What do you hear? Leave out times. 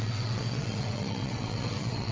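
Epson Stylus Pro 4900 wide-format inkjet printer running during a photo print: a steady low hum.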